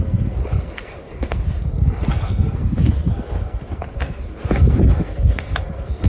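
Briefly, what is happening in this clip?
Horse hooves clip-clopping irregularly on hard ground, over a low rumble that swells a few times.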